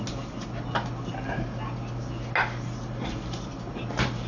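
Light plastic clicks and taps from handling a trading card in a clear rigid plastic holder and setting it on an acrylic stand, with two sharper clicks about two and four seconds in, over a low steady hum.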